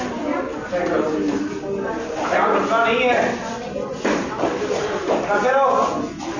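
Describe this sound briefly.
Indistinct voices calling out and talking.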